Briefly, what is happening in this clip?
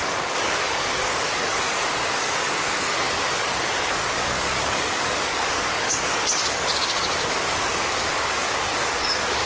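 Steady rush of flowing river water over a rocky bed.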